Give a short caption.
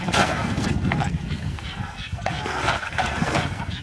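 Muddy paddy water splashing and sloshing as a conical bamboo plunge basket is pushed down into it, in several surges.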